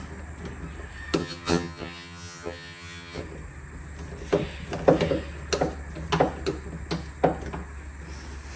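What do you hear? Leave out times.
Hand screwdriver working a screw into a car's rear body panel: scattered small clicks and scrapes.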